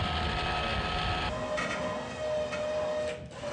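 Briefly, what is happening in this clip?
Electric trailer winch running with a steady motor whine as it pulls the truck onto the trailer.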